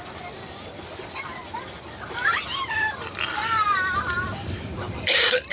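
Steady running rumble of a passenger train heard from inside the carriage, with indistinct passenger voices rising over it in the second half and two short sharp bursts right at the end.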